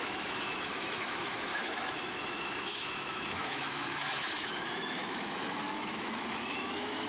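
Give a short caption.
Diesel automated side-loader garbage truck running, its engine rising and falling in pitch as it pulls up and works the hydraulic arm to grab, lift and dump a trash cart.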